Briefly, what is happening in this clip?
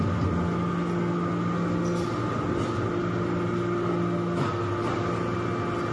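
Hydraulic metal-chip briquetting press running.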